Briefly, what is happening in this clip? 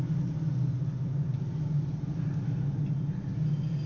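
Steady low rumble of ventilation fans, with a few faint clinks of dishes or utensils.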